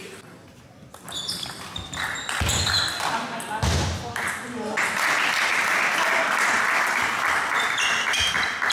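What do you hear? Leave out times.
Table tennis rallies: the plastic ball clicking sharply off bats and table in an echoing sports hall, with voices around.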